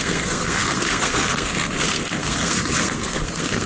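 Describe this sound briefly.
Continuous crinkling and rustling, like plastic or nylon being handled.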